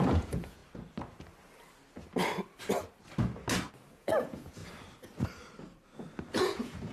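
A teenage boy crying out in pain, then coughing and gasping in short bursts with a few dull thuds, as he is beaten.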